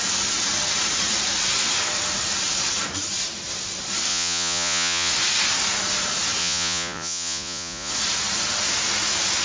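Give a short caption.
MSF fiber laser cutter cutting sheet metal with two heads.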